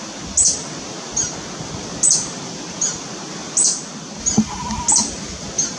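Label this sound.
hummingbird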